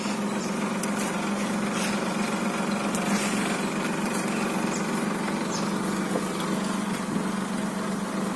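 Steady hum of an idling vehicle engine, even in pitch throughout, with a few faint, brief high chirps.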